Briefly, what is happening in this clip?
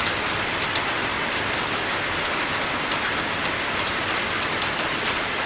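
Steady rain falling: a dense, even hiss with many small crisp ticks of individual drops, unchanging throughout.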